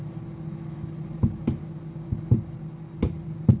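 Wooden hammer handle tapping the inside of a dented aluminium Bang & Olufsen speaker grille: about six light knocks at irregular intervals, working the dent back out. A steady low hum runs underneath.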